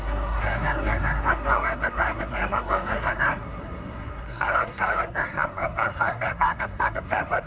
Speech > Solo speech
Man sell clam and crab say 'Sò lông, sò lông, ký bự 30 ngàn một ký, sò lông đây. Ghẹ xanh, ghẹ xanh, sống, con 20 ngàn, 20 ngàn một con, ghẹ xanh đây'. 2025.12.16 16:54